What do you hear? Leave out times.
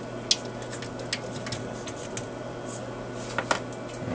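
Light clicks and taps of a metal tool and fingers working on an amplifier circuit board, over a steady low hum.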